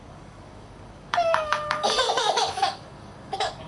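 A baby laughing: a quiet start, then one loud run of laughter lasting about a second and a half, and a short laugh again near the end.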